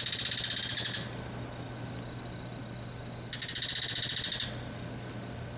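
Bull-headed shrike giving its shrill, rapid alarm-and-threat call, a quick run of harsh notes like flint being struck. Two bursts of about a second each, the second about three and a half seconds after the first.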